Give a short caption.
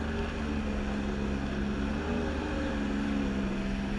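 Kawasaki JS550 stand-up jet ski's two-stroke twin-cylinder engine running at speed, a steady drone whose pitch wavers slightly, over the hiss of water spray off the hull.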